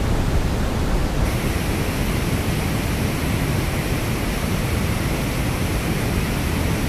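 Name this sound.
pink noise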